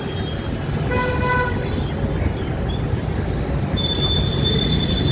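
Steady rumble of traffic and idling motorbikes waiting at a closed level crossing. A short vehicle horn toots about a second in, and a thin high steady tone sounds over the last second and a half.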